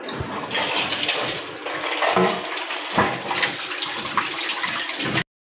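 Tap water running and splashing onto hands and eggs over a stainless steel bowl in a steel sink as the eggs are rinsed, with a few sharp knocks. The sound stops abruptly near the end.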